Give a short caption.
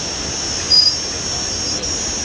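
Steady rush of canal water flowing through the gates of a canal head regulator.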